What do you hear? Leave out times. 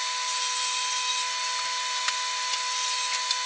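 Table saw running with a steady motor whine while its blade rips plywood panels, with the hiss of the cut over the whine.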